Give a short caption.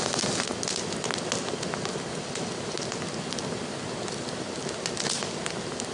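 Wood campfire crackling and popping.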